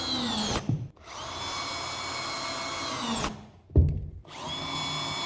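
Cordless drill-driver driving screws through cement backerboard into a timber floor: three runs of motor whine, each sagging slightly in pitch as the screw drives in, separated by short pauses. There is a single knock in the second pause.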